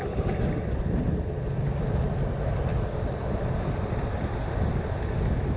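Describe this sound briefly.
Steady low rumble of wind on the microphone and tyres on the road from a bicycle being ridden.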